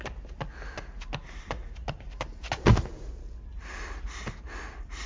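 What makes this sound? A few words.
breathing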